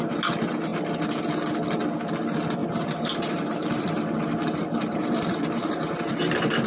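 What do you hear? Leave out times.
A metal utensil stirring wet fish and tomato sauce in a pot.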